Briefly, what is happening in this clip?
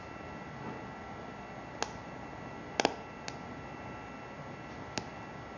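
Wood fire burning in a BioLite camp stove, crackling with irregular sharp pops and a few louder snaps, over a steady hum.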